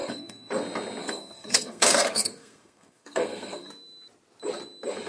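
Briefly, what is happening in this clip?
Manual bar bender being turned by its lever, the steel turntable and pins grinding round as a twisted steel bar bends around the centre pin, with a rapid metallic rattle.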